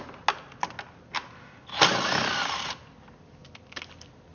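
A few light clicks, then a cordless drill/driver runs for about a second, backing out a center-console screw.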